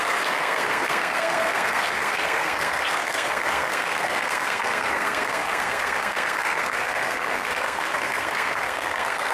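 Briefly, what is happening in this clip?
Long, steady applause from a concert-hall crowd.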